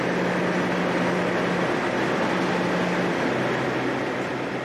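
Steady loud rushing machine noise with a low hum, beginning to fade out near the end.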